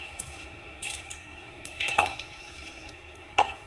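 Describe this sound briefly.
Pieces of half-cooked mutton going into a non-stick pan of sautéed onions, with a few separate sharp knocks and soft squelches from the meat and a wooden spatula against the pan.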